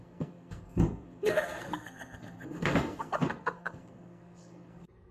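A person laughing in loud bursts, just after two sharp knocks.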